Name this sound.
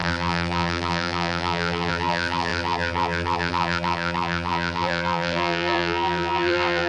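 siren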